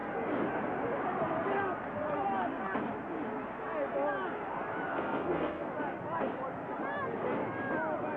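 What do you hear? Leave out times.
Large arena crowd yelling and screaming steadily, many voices overlapping, during a wrestling brawl in the ring.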